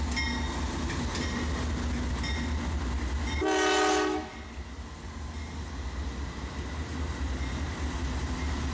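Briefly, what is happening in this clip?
Freight train led by Norfolk Southern and BNSF diesel locomotives passing a grade crossing, with a steady deep engine rumble throughout.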